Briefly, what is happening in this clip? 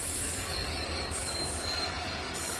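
Diesel-hauled passenger train running into a station past the listener.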